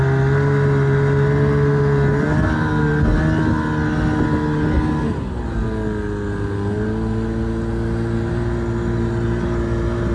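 Mercury 25 two-stroke outboard pushing a small mini race boat across the water, heard from the cockpit. Its pitch dips and climbs back a few times as the throttle changes, with a drop around the middle and a rise again near the end.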